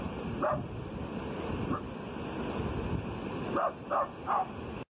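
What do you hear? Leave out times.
Small mountain waterfall rushing steadily over rocks, with a West Highland White Terrier barking over it.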